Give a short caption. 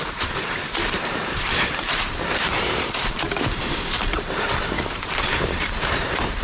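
Footsteps through dead leaf litter on a wet forest floor: irregular rustling and crackling steps.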